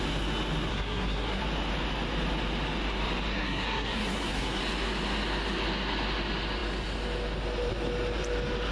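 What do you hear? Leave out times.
Virgin Trains Class 390 Pendolino electric train moving along the track, a steady, continuous noise of wheels on rail.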